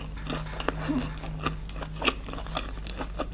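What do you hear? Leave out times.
A mouthful of vegetarian sushi roll being chewed: a run of small, irregular mouth clicks, faint, over a steady low hum.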